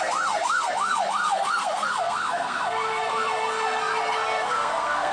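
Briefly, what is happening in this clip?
Sirens of several old fire trucks sounding at once as the column drives past, many rising and falling wails overlapping, some cycling quickly. Long steady horn notes sound now and then over them.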